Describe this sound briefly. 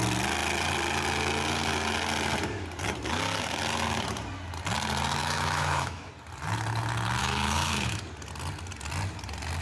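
Monster truck engine revving hard and easing off again and again, its pitch rising and falling.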